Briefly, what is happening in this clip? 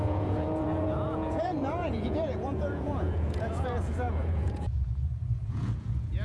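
Cammed 2006 Corvette Z06 V8 at full throttle on a quarter-mile drag pass.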